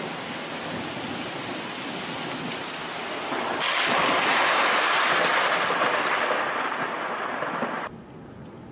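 Heavy rain pouring down as an even hiss, suddenly louder about three and a half seconds in and slowly easing, then dropping to lighter rain near the end.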